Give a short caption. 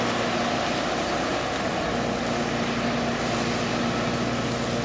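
Motorboat engine running steadily at planing speed, with the rush of hull and spray through the water.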